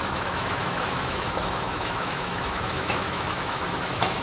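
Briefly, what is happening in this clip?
Pork menudo sauce simmering and bubbling in a pan with freshly added pork liver, a steady sizzle, with a few light clicks scattered through it.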